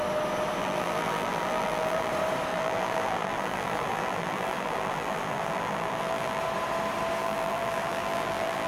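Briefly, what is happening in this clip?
Tokyo Metro 10000 series subway train running, heard from inside the car: steady wheel and track noise with a traction motor whine that rises slowly in pitch as the train picks up speed.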